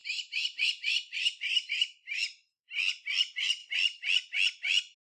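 Crowned lapwing calling: a fast series of repeated high notes, about four or five a second, with a brief break a little past halfway before the series starts again.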